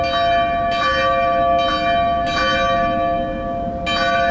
Vorsilska zahrada
Former ambit of the monastery of Ursula. One side is the building of the New Scene National Theater, the other baroque building of the monastery.
The bells from the Ursula Church
March 2011